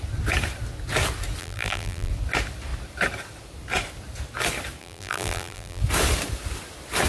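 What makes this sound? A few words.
hoe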